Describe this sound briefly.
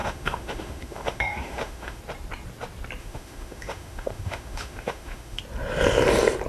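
Close-miked chewing and biting of raw young radish greens (yeolmu) bibimbap, a steady run of short crisp crunches from the uncooked stems.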